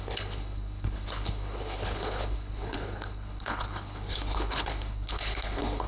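A cardboard milk carton and plastic drinking straws being handled: scattered light clicks, taps and rustles, more frequent in the second half.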